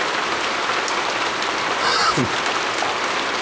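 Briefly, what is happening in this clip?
Steady rain falling on a wet street pavement, an even hiss.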